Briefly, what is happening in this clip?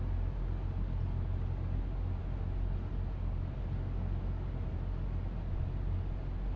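Steady low machine hum with a few faint clicks, like small metal parts set down on a table.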